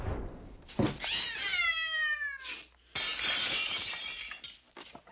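A cat's long screeching yowl, falling in pitch, about half a second in, followed by glass shattering as the cat breaks through a window pane.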